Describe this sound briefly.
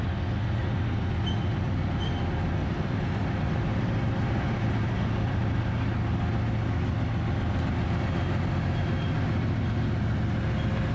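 Diesel locomotive engine running with a steady low drone as a freight train creeps past, with the rumble of the slow-rolling cars.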